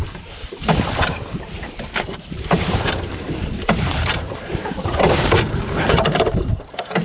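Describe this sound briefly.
Fishing rods and tackle being handled and packed away in an aluminium boat: irregular knocks and clatters of rods and gear against the hull and deck, over a low rumble of wind on the microphone.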